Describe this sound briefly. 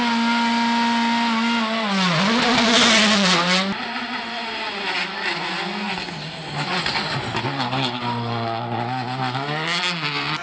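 Skoda Fabia R5 rally car engine at racing speed.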